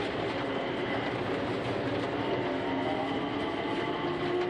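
Mitsubishi Crystal Mover people-mover car running along its guideway on rubber tyres, heard from inside the car: a steady rolling noise with faint whining tones that shift slightly in pitch.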